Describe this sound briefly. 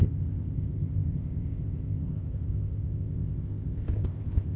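Scania Irizar Intercentury 12.32 coach driving, heard from inside the passenger cabin: a loud, steady low rumble of diesel engine and road, its pitch shifting slightly now and then. A few short sharp noises sound along the way.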